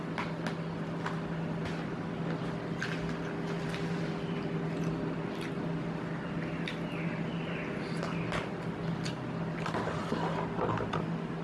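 Eating sounds: a metal spoon clicking and scraping against a plastic meal tray, with a cluster of louder clicks about nine and a half seconds in, over a steady low hum.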